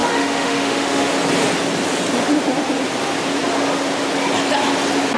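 Steady rush of water gushing out of a waterslide's run-out and churning into an indoor pool, with a steady low hum under it. About halfway through, someone comes off the slide and splashes into the pool.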